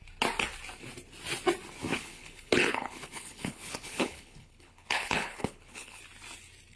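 Clear plastic bag crinkling and crackling as hands squeeze and handle it, in irregular bursts.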